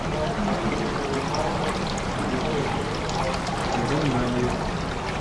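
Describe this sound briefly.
Indoor swimming pool ambience: water steadily trickling and lapping into the pool's overflow gutter grate, with faint distant voices echoing in the hall.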